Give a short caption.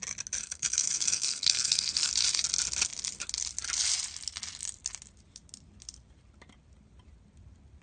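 Dry bar soap cut with a snap-off utility-knife blade: crisp crunching and crackling as small pre-scored cubes and crumbs break away.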